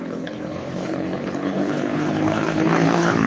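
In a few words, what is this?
vehicle engine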